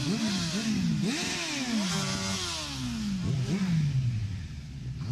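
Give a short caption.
Motorcycle engine revved up and held at high revs for a long stretch during a rear-tyre burnout, the note steady and unbroken.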